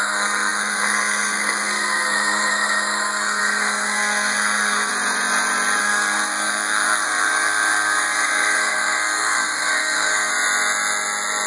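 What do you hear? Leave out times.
Thunder Tiger Raptor 50 nitro RC helicopter in flight: its two-stroke glow engine and rotors run at high speed, and the whine rises and falls in pitch as it manoeuvres.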